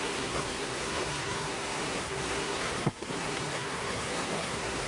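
Storm wind and heavy rain blowing steadily over the microphone, with a single sharp thump about three seconds in.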